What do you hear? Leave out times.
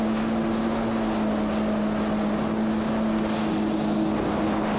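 Yamaha GP1800R SVHO jet ski's supercharged four-cylinder engine and jet pump running at a steady cruising speed, a constant drone that barely changes pitch, with rushing wind and water noise on the microphone.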